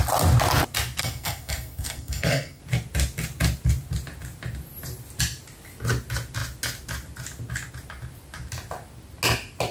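Plastic clicks of an HP ProBook 450 G5's keyboard being pressed down into place, a quick run of them in the first second. Then scattered light clicks and ticks as a small screwdriver works screws in the laptop's base.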